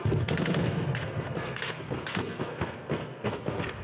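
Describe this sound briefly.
An exchange of gunfire.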